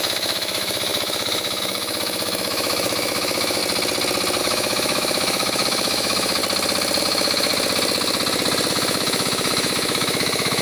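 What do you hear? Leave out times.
Hand tractor's small engine running steadily under load as it drags cage wheels and a harrow through paddy mud.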